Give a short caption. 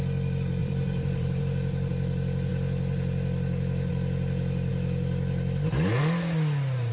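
Polaris Slingshot's 2.0-litre four-cylinder engine idling through a 1320 Performance race exhaust.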